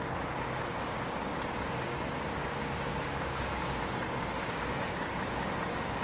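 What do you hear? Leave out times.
A small motor barge's engine runs with a steady low rumble as the boat motors past, under a steady hiss.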